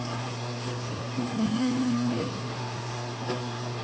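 Steady mechanical hum from shop machinery, with a short low tone about one and a half seconds in that lasts under a second.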